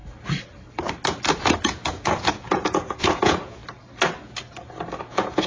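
A quick, irregular run of sharp clicks and taps, about four or five a second, as a white-bellied caique hops and stomps about on a plastic game case and console.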